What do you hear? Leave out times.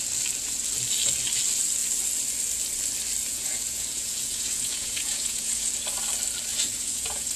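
Salmon fillets frying in butter in a nonstick pan: a steady sizzle that swells louder a couple of times, with scrapes and taps of a spatula as the pieces are turned.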